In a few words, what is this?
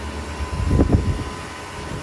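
wind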